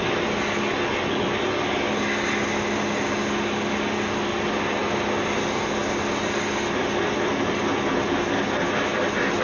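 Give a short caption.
Pressure washer running steadily with a constant hum, its water jet hissing against the car's rear; the hiss shifts as the jet moves across the body.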